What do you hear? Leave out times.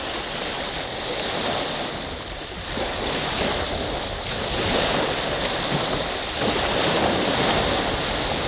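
Small freshwater bay waves rolling in and washing on the shore.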